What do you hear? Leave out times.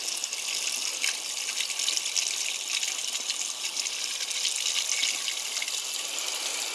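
Diesel fuel pouring from a plastic jerry can through its flexible spout into a Kubota MZ775 tractor's fuel filler, a steady gushing rush.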